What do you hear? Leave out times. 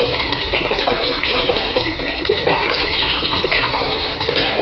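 English budgie warbling: an unbroken, scratchy chatter full of tiny clicks, with a few squeaky slides in pitch scattered through it.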